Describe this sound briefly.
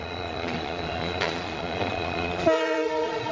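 Diesel-electric locomotive's multi-tone air horn, sounded again and again: several long blasts.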